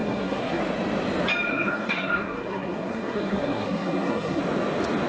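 Jerusalem Light Rail Alstom Citadis tram rolling past on its street track, a steady rumble and rushing of wheels on rail. A ringing warning bell sounds twice about one and a half seconds in.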